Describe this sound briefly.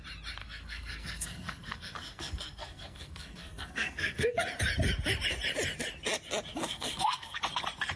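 Several people laughing hard.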